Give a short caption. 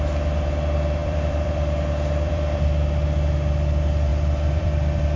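Asphalt paver's diesel engine running steadily, with a steady whine over its low drone.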